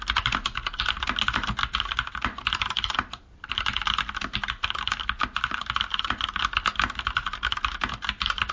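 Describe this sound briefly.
Steady fast typing on a Keychron K14 mechanical keyboard with Keychron Mechanical Red linear switches: a dense run of keystroke clacks, broken by a few brief pauses.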